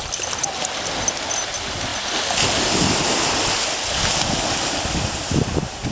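Small waves washing up on a sandy beach: a steady surf hiss that swells about two and a half seconds in and eases after about four seconds. Wind buffets the microphone near the end.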